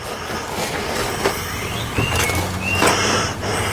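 Rummaging on a shelf of hand tools: a cloth rag being handled and light clicks and knocks of metal tools, with a few short high chirps about two seconds in.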